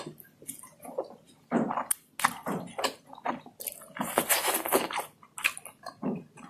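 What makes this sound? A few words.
eating noodles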